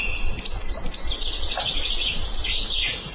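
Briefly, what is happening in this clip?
Small birds chirping and trilling, call after call, over a faint steady hiss.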